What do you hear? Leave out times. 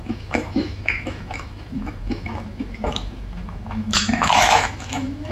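Bites into a slice of pesto, mozzarella and tomato pizza.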